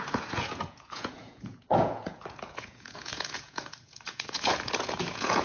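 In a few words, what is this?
foil wrapper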